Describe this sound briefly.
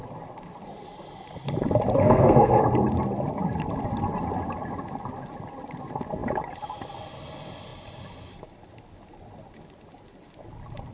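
A scuba diver's regulator underwater.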